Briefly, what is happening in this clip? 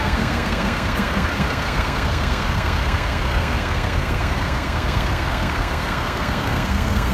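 A column of fire and rescue vehicles driving slowly past, their diesel engines running.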